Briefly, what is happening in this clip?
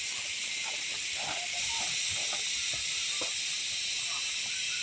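Steady high-pitched hiss of an insect chorus.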